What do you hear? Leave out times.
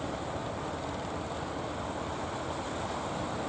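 Steady rush of surf and wind at the sea's edge, with the engines of fishing boats running beneath it as they come in through the channel mouth.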